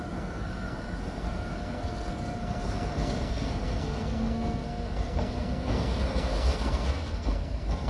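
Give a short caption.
A tram passing close on street track.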